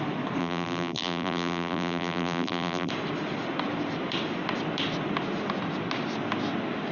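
Chalk writing on a chalkboard: faint scratching with about a dozen sharp, irregular taps as the chalk strikes the board, the loudest about half a second in.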